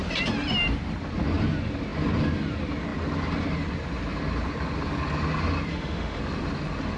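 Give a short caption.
Twin Detroit Diesel inboard engines of a cruiser running under way, a steady low drone with hull and water noise, while the boat is losing power from what the crew takes for a fuel delivery issue.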